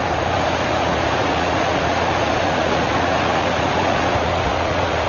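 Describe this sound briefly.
Steady rushing background noise with a low hum.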